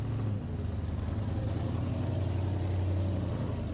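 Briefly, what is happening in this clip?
A car engine running with a deep, steady note.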